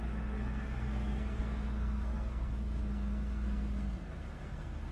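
Cabin cruiser's inboard engine running at low harbour speed, a steady low drone. About four seconds in the hum drops away and the sound becomes quieter.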